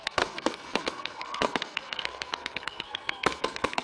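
Consumer aerial fireworks going off close by: a dense run of sharp bangs and crackling pops, several a second, thickest near the end.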